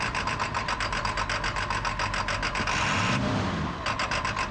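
School bus diesel engine running at idle with a fast, even clatter. About three seconds in there is a brief rush of hiss.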